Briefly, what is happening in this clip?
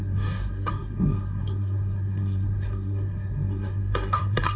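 A person eating with her hands: chewing and mouth sounds with scattered small clicks and a few light clinks of a plate, over a steady low hum.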